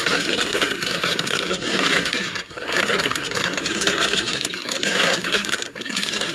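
Hard plastic wheels of a toddler's ride-on toy rolling over asphalt: a steady, dense rattle that eases off briefly twice.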